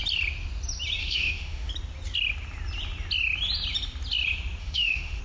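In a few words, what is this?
bird; stream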